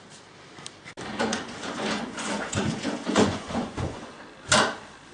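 A man moving about a room: uneven footsteps and shuffling, then one loud, sharp knock about three-quarters of the way through.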